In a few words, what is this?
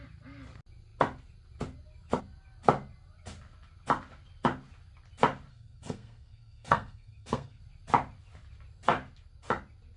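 chopping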